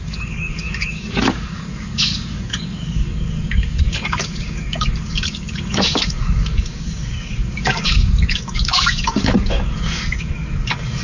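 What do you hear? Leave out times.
Water sloshing and dripping in a boat's livewell as a hand reaches in and lifts out crappie, with scattered splashes and light knocks.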